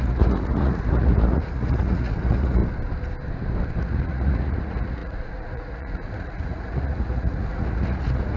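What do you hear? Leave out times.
Wind buffeting the microphone of a handlebar-mounted action camera on a moving bicycle, a heavy low rumbling rush.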